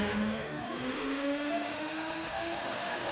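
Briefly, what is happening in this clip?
Nissan Skyline R34 GT-R's twin-turbo straight-six revving hard under load on a chassis dyno.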